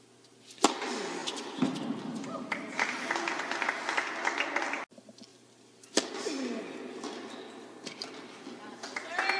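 Tennis serves: a sharp pop of racquet on ball about a second in and again about six seconds in, with faint crowd chatter in the indoor hall between them.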